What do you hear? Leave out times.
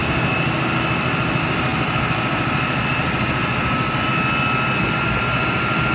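ABG 7820 B asphalt paver's six-cylinder Deutz diesel engine running steadily, with a steady high-pitched whine on top.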